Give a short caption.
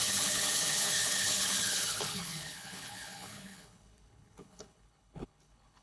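Small DC motor driving a 3D-printed PLA herringbone gear reduction, whirring loudly with a motor whine that slowly sinks in pitch as the motor slows.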